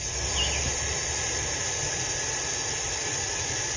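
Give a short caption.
Russell's viper hissing: one long, loud, steady hiss like air rushing from a punctured tyre, starting a moment in. It is the snake's defensive warning when it feels threatened.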